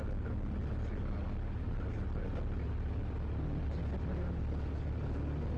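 Zetor 7011 tractor's four-cylinder diesel engine running steadily under way on the road, heard loud from inside the cab as a deep, even rumble.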